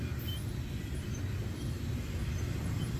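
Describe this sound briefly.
Freight train rolling past: a steady, heavy rumble of cars on the rails.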